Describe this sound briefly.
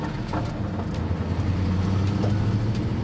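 Supercharged V8 engine of a drift car driven on track, revving up and easing off again and again.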